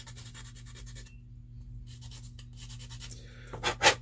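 Quick scratchy back-and-forth strokes of a small sanding stick on plastic scale-model parts, trimming the edges smooth, in two runs of about a second each. Two sharp taps close together near the end are the loudest sounds.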